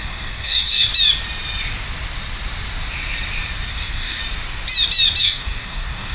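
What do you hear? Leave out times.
Wild songbirds calling.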